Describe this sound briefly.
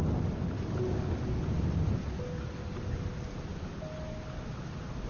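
A roll of thunder rumbling over steady rain.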